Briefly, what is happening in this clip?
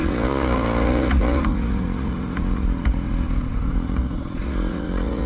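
SSR150 pit bike's single-cylinder four-stroke engine being ridden on dirt, heard from a helmet-mounted camera with wind rumbling on the microphone.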